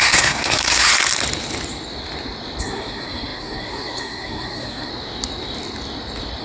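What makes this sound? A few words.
footsteps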